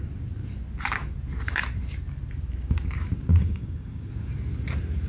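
Scattered light clicks and knocks of small plastic toy pieces being handled, the sharpest about one and a half seconds in and a duller knock about three and a half seconds in, over a low steady rumble.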